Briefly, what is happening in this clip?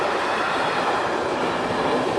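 Passenger train's coaches rushing past at speed over a level crossing, wheels clattering on the rails.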